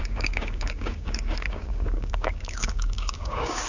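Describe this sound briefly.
Close-miked chewing of strawberry crepe cake with whipped cream and a piece of macaron: soft crunches and many small irregular mouth clicks, over a steady low hum.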